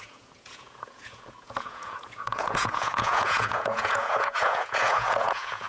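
Rustling and scraping from a handheld camera moved close against clothing, with scattered clicks. It becomes a loud, dense rustle from about halfway in and eases off near the end.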